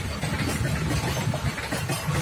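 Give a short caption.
A fast goods train hauled by a WAG-7 electric locomotive passes close by.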